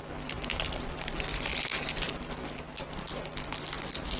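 Crisp seaweed crackling and crunching as a seaweed-wrapped mouthful of noodles is bitten and chewed, in many short, irregular crackles.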